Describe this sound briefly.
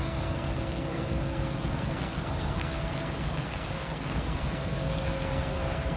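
Japan Coast Guard patrol vessel Fuso (PLH21) moving slowly past at close range while coming in to berth: a steady low machinery rumble with a few steady humming tones, over an even hiss.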